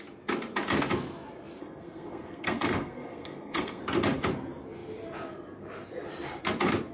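Kenwood KX-W893 cassette deck's transport keys being pressed, with mechanical clicks and clunks from the tape mechanism as it switches between stop and fast winding. The clicks come in small groups, about half a second in, near the middle and near the end.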